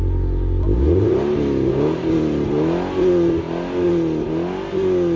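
Subaru BRZ's flat-four boxer engine heard at the tailpipes of its Trust GReddy aftermarket exhaust, idling and then, about half a second in, revved in a run of quick blips, roughly one a second, each rising and dropping back.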